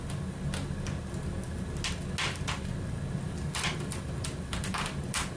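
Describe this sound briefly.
Wood fire crackling in a fireplace: irregular sharp pops and snaps, a few louder than the rest, over a steady low rumble.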